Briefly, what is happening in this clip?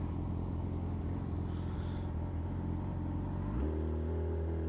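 Yamaha R6 inline-four sport-bike engine heard from the rider's seat, running low through traffic.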